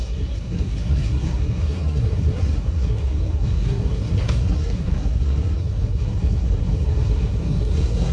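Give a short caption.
Freight train rolling by.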